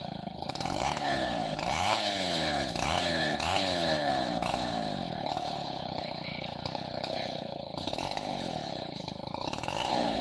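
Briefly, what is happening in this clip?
Stihl 070 two-stroke chainsaw running steadily while ripping hardwood lengthwise.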